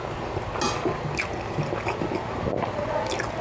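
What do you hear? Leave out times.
Soft chewing and wet mouth sounds of a person eating grilled chicken and rice by hand, with a handful of short sharp smacks spread through it.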